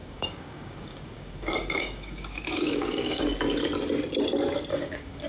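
A thin stream of water is poured from a plastic jug into a small glass flask, trickling and splashing, with a faint tone that rises slightly as the bottle fills. A single sharp click comes just under half a second in, before the pour.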